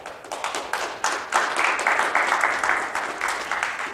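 Audience applauding: scattered claps at first, thickening into full applause about one and a half seconds in, then fading near the end.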